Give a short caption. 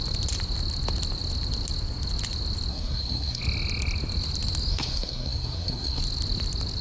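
Campfire burning with irregular sharp crackles and pops over a low rumble.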